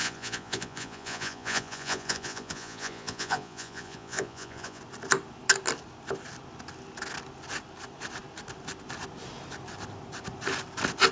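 Screwdriver scraping and poking inside a metal motorcycle brake master cylinder reservoir, with a paper towel rubbing, as hardened gunk is picked out: a run of small scratches and clicks, with a few sharper ticks about five and a half seconds in and near the end.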